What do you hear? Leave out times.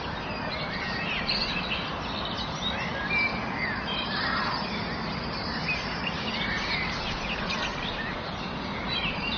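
Waterfall rushing steadily, with many small birds chirping and singing over it in quick, scattered calls.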